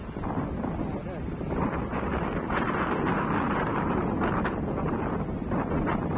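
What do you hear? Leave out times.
Steady road and engine noise from riding in a moving car, with wind buffeting the microphone and indistinct voices mixed in.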